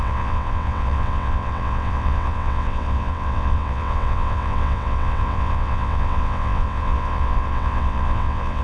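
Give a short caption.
Onboard sound of a 2003 Honda CBR600RR's inline-four engine running steadily at low revs, a continuous low rumble with no revving.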